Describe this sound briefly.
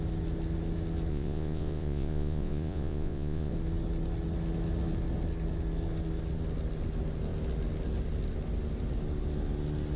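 Vespa PX 150's single-cylinder two-stroke engine running through a DRC Victory Racing aftermarket exhaust while the scooter is ridden.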